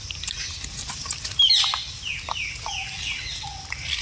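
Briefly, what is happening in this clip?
High-pitched animal calls.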